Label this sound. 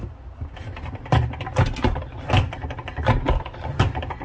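water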